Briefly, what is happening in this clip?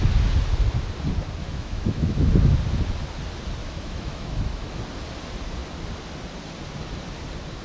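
Wind buffeting the microphone with rustling leaves.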